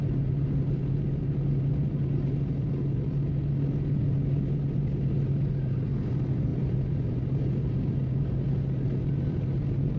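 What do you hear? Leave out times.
Steady road and engine noise heard inside a car cruising at motorway speed: a constant low drone with tyre rumble, unchanging throughout.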